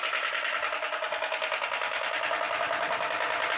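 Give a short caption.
High-pressure washer pump running steadily: a belt-driven brass plunger pump with a rapid pulsing beat over the drone of its electric motor.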